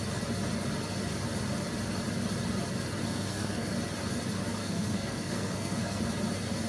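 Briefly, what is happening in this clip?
Hoover Nextra front-loading washing machine with a wet duvet in the drum, running a steady watery hiss with a low hum as water moves through the machine.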